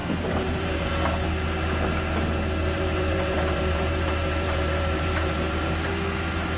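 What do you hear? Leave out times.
Caterpillar long-reach tracked excavator running steadily as it digs, with a thin steady whine over the engine.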